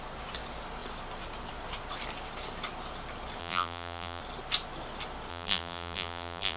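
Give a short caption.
Eating french fries: irregular sharp clicks and crunches of chewing, mixed with crackling of the paper wrapper around the fries, over a faint steady hum.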